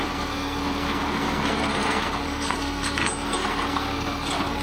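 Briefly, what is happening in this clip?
Vehicle engine idling with a steady, even hum, over the wash of street traffic, with a few short metallic clinks.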